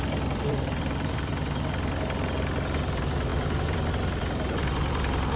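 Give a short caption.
2009 Mitsubishi Montero Sport's engine idling steadily, running on a freshly fitted timing belt and water pump.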